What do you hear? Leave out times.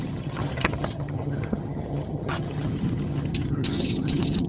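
Scattered footsteps, scuffs and clothing rustle on a hard tennis court as a person walks about and bends to set down dot markers.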